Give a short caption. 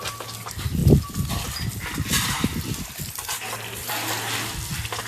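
Water buffaloes drinking at a stone water trough.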